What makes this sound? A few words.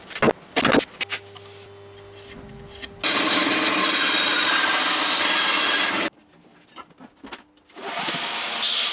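belt sander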